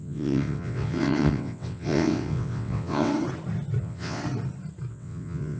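A big cat roaring in a series of deep grunts, about five of them roughly a second apart.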